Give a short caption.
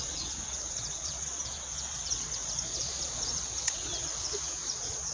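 Steady high-pitched insect drone over running river ambience.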